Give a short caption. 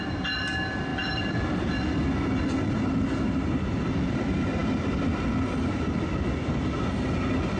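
A Brightline passenger train rolls past over a grade crossing, with a steady rumble and wheel noise under the ringing of the crossing signal bells.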